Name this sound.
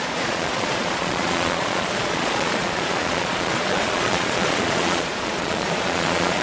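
rapids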